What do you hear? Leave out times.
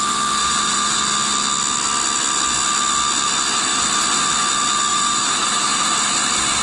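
Tool and cutter grinder running, its reinforced abrasive cutoff wheel grinding through a high-speed steel tool blank that the motorized work head turns against it. A steady whine with a hiss of grinding.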